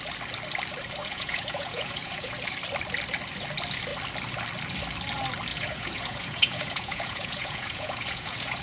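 Water trickling steadily, with small drips and splashes, under a thin, high, unchanging tone.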